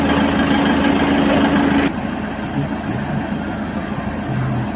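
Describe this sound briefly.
A steady mechanical hum with a strong low tone and overtones over a broad noise.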